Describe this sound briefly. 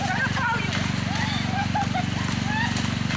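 Players' short voices and calls during a driveway basketball game, over a steady low mechanical hum, with a basketball bouncing on asphalt.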